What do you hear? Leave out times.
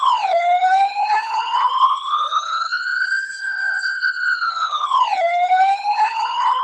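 Fire truck siren wailing.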